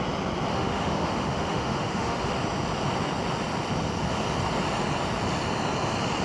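Steady hiss of an MSR gas-canister backpacking stove burning under a stainless percolator coffee pot.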